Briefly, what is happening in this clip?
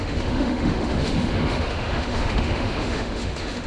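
Wind rushing over a bike-mounted camera microphone and mountain bike tyres rolling over a dirt and gravel trail, a steady rough rumble.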